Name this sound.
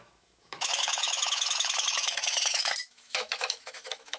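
hand saw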